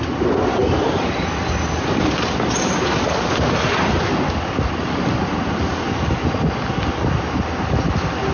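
An upholstered couch being pushed and slid across the cargo floor and rear edge of a box truck: a steady scraping rumble with irregular bumps, and a brief higher scrape about two and a half seconds in.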